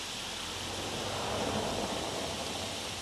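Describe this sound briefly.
Outdoor ambience: a steady rushing hiss.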